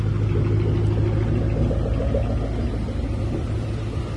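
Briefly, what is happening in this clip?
1997 Ford Mustang SVT Cobra's 4.6-litre DOHC V8 through an X-pipe exhaust with no catalytic converters and no mufflers, rumbling at low speed.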